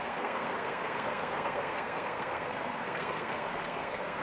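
Steady rushing of flowing water, an even hiss with no let-up.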